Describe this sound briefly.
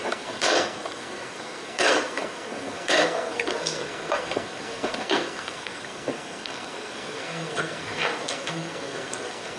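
Sharp plastic clicks and knocks from CISS cartridges being pressed down to seat in an Epson Stylus S22 printer's carriage and from the plastic parts being handled.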